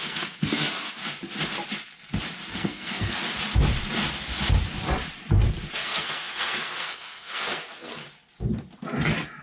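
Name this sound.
plastic bag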